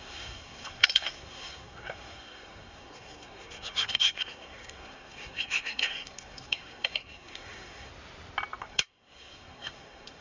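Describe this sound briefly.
Knife and fork cutting a pancake on a ceramic plate: cutlery scraping and clinking against the plate in several short bouts.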